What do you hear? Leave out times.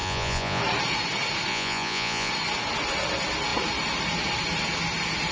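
Band sawmill cutting a meranti log lengthwise into boards: a steady whine of the band blade running through the wood over the mill's machinery.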